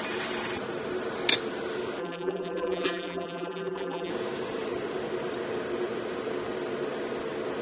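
Laser marking machine engraving a metal dog tag with a loud, even hiss that cuts off suddenly about half a second in. The machine's steady fan hum carries on, with two sharp clicks shortly after the engraving stops.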